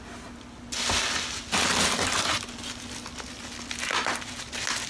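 Plastic bubble wrap crinkling and rustling as a wrapped item is lifted out of a cardboard box and unwrapped, with a few sharp crackles in the second half.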